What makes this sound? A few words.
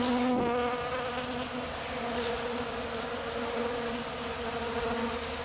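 honeybee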